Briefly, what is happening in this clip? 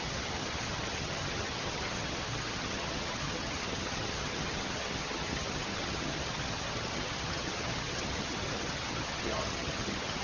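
Steady hiss of microphone and recording noise with no other activity, broken only by a couple of faint ticks late on.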